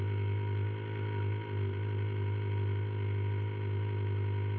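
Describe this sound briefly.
Radio-controlled model boat's motor running steadily underway, a loud constant drone with an unchanging pitch.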